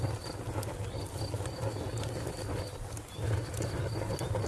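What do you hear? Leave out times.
Fire crackling, with scattered sharp pops and snaps over a steady low rumble.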